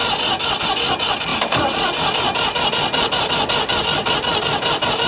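Ford 3000 utility tractor engine idling steadily with an even beat.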